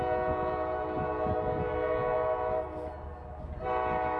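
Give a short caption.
Air horn of an approaching Norfolk Southern freight locomotive sounding a chord in three blasts.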